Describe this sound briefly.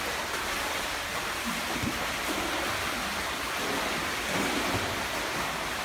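Water splashing steadily as a small child kicks and paddles through a swimming pool.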